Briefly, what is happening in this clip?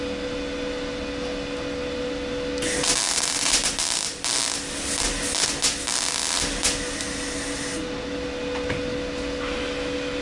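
Steady electrical hum.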